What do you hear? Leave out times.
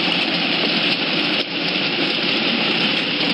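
A steady rushing noise that runs on without a break or change.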